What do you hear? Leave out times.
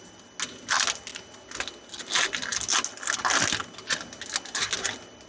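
Irregular crinkling and rustling of a foil trading-card pack wrapper as the cards are pulled out of it and handled.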